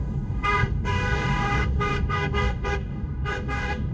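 Car horn honking: one long blast about half a second in, then a quick string of short toots on the same steady pitch, heard from inside a moving car over its road rumble.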